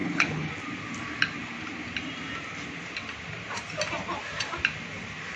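Hens pecking grain off a concrete floor: scattered, irregular sharp ticks of beaks striking the hard ground, a few each second.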